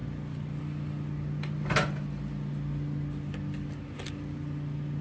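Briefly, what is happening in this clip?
Steady low hum with a few sharp clinks of a metal measuring spoon scooping brown sugar from a plastic tub and knocking it into a ceramic bowl.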